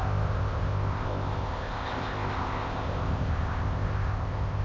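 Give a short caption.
Car driving on city roads: a steady low engine and road rumble.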